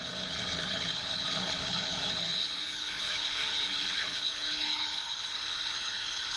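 Oscillating multi-tool with a fibreglass-cutting blade running steadily with a high whine as it cuts away excess fibreglass.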